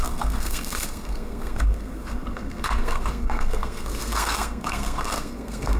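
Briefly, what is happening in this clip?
Hands tearing and crinkling the wrapping off a box of hockey cards, opening the cardboard box and tearing open a card pack. The rustling comes in irregular bursts.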